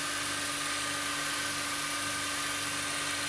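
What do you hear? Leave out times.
Transformer oil filtration machine running: a steady machine hum with several constant whining tones, one of them very high-pitched, at an even level throughout.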